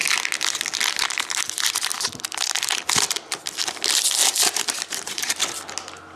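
Foil wrapper of a Topps football jumbo card pack being torn open and crinkled by hand, a dense crackling for about five seconds that then drops to fainter rustling.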